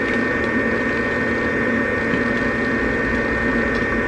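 A steady electrical hum with a thin, high whine and a faint hiss, unchanging throughout.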